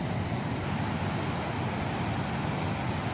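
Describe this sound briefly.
Nar-Madi waterfall running full after heavy rain, its water pouring from the dam spillways as a steady rush.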